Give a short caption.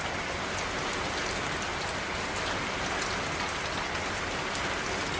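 Steady rain falling, an even hiss with scattered drop ticks.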